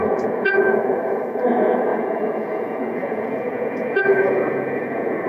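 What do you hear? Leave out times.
Recorded sound clips playing back together through an interactive exhibit table's built-in speakers, a dense, steady mix that sounds thin and boxed, with no high treble.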